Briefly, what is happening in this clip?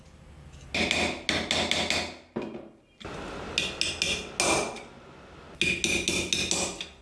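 Hammer striking a rusty sheet-steel lock case on a steel block.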